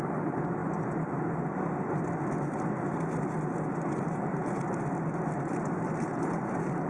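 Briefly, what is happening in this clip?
Cabin noise of a Boeing 747 cruising at high altitude and speed: a steady, even rush of airflow and engine noise that does not change.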